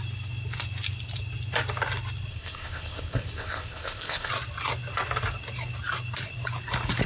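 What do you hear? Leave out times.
Raccoons eating crackers and moving on a wooden deck: irregular small clicks and crunches, over a steady low hum and a steady high tone.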